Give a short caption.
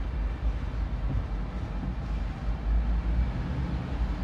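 Steady low engine and road rumble from inside the cabin of a moving car.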